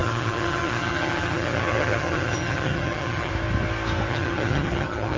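Tourist boat's engine running steadily, a constant drone, with a few brief gusts of wind buffeting the microphone in the second half.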